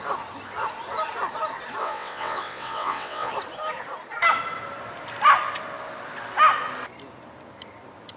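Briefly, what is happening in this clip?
Waterfowl calling on the water.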